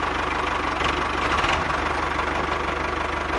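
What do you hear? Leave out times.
A tractor engine starts and runs steadily.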